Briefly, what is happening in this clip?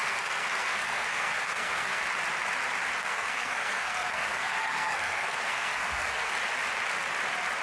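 Large audience applauding.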